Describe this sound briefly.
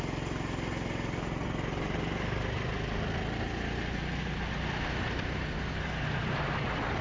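Go-kart's small petrol engine running loud and steady, heard up close from a helmet-mounted camera.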